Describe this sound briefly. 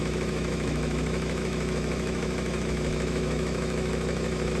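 A steady engine hum at a constant pitch.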